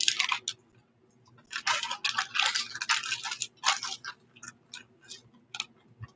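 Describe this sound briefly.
Costume jewelry being handled.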